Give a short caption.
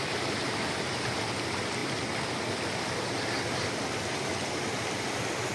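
Shallow stream water running steadily over and between rocks, an even rushing babble.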